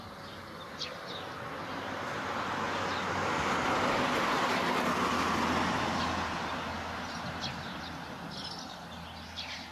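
A road vehicle passing, its engine and tyre noise swelling to a peak about halfway and fading away again. Faint bird chirps come through at the start and end.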